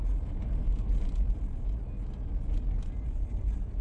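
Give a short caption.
Steady low rumble of engine and road noise from a moving vehicle.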